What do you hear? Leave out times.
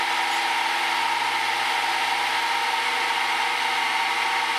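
A metal lathe runs steadily while machining a muzzle brake under flood coolant, a constant hum of motor and gearing over a hiss of coolant and cutting.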